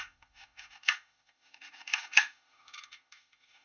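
A black plastic toy drum magazine being handled and turned in gloved hands, giving a few short, sharp plastic clicks and scrapes, the loudest about a second in and two close together past the middle.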